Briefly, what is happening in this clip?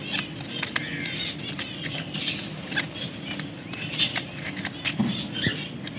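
Owl finches (double-barred finches) in a small wire cage.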